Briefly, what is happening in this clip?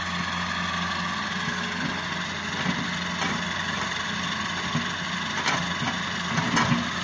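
Fiat-Hitachi wheeled excavator's diesel engine running steadily as it works.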